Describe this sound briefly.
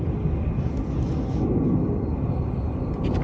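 A cat rolling over on gritty asphalt.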